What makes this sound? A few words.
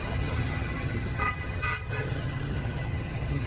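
car horn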